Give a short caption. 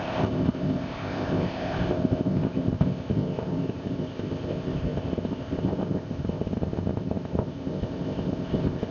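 Turbofan engines of an American Eagle Embraer regional jet running as it rolls along the runway: a steady dense rumble.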